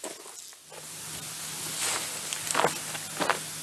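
A handful of footsteps on a wood-chip path, uneven and a little apart, over a light hiss. A steady low hum comes in about a second in and stays under the steps.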